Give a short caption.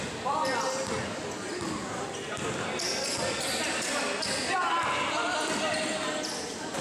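A basketball being dribbled on an indoor gym court, with repeated bounces, over the voices and shouts of players and spectators.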